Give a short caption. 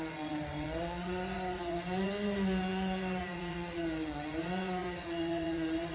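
Two-stroke gas chainsaw running steadily, its engine pitch rising and dipping a few times as the throttle is worked.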